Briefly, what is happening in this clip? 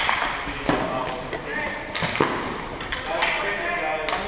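Indistinct calls and shouts of players echoing in a gymnasium, broken by several sharp clacks of hockey sticks striking the ball and floor.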